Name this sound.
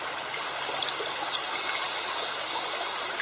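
stream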